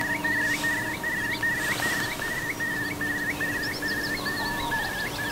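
Marsh birdsong: one bird repeats a short rising note over and over, about two to three times a second, while other birds chirp higher and more faintly, more busily in the second half. A steady low drone runs underneath.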